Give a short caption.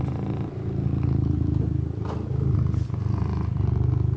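Long-haired orange kitten purring steadily, a continuous low rumble.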